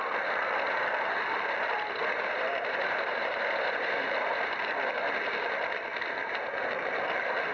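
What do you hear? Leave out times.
HO-scale model diesel switcher running along the layout track, a steady purr from its electric motor, gears and wheels on the rails. The locomotive has no sound decoder, so the purr is its own mechanism.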